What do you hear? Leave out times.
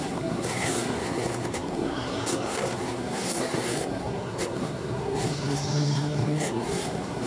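Pencil drawing on paper: faint, intermittent scratching strokes.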